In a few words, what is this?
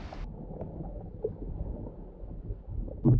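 underwater camera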